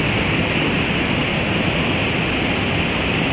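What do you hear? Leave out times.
Steady rush of creek water spilling over a small waterfall into a pool.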